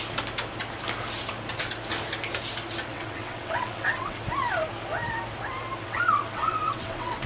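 Rottweiler puppy whimpering: a run of short, high whines that rise and fall, starting about halfway through and lasting about three seconds. Light clicks and taps come before it.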